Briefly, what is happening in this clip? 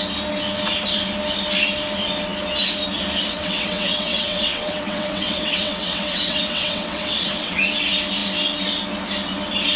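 Budgerigar chattering and chirping without a break, with a steady low hum underneath.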